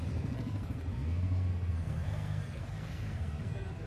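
A car engine running with a steady low rumble, swelling about a second in, with faint voices in the background.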